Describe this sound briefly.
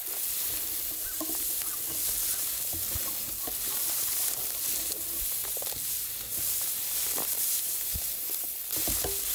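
Tall dry prairie grass rustling and swishing against legs and clothing as people wade through it, with footsteps and a few short thuds along the way.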